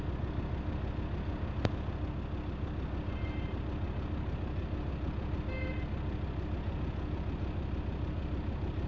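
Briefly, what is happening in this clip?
Steady roadside traffic rumble, with three sharp pops and two short high-pitched beeps.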